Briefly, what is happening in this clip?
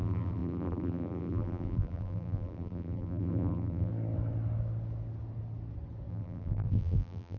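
Aircraft flying overhead.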